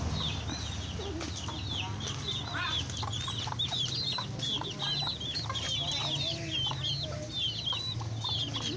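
Chickens clucking against a dense, continuous run of short, high chirps, with a steady low hum beneath.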